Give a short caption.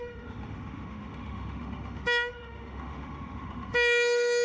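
A train horn sounds the grade-crossing signal, long, long, short, long, each blast a chord of several steady tones. Under it the engine of the 1943 Plymouth locomotive runs steadily as the train moves slowly.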